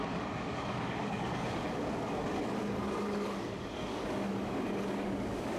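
Red Meitetsu electric commuter train running through the station at speed without stopping: a loud, steady rush of wheels on rail as the cars pass close by, with a low steady hum joining about halfway through.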